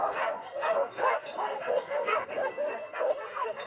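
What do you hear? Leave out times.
Many dogs barking and yipping at once, a dense overlapping chorus of barks.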